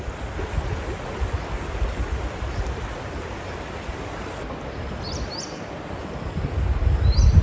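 Steady hiss of water, with a few short high chirps past the middle and a low rumble that swells near the end.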